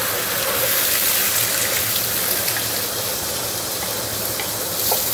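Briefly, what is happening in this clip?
Eggs frying in hot sesame oil in a stainless steel pan, sizzling steadily, with a wooden spoon scraping and tapping the pan now and then as they are stirred and scrambled.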